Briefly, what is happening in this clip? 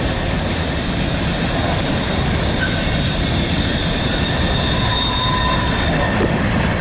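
Freight train cars rolling past at close range: a steady rumble of steel wheels on rail, with thin, high wheel squeals that come and go.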